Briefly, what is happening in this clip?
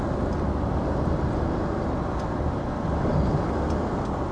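Hino Profia heavy truck driving: steady low engine and road drone.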